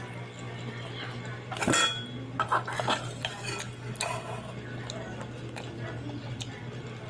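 Metal fork and spoon clinking against a cooking pot while noodles are scooped out. There is one sharp clatter about two seconds in, then several lighter clicks, over a steady low hum.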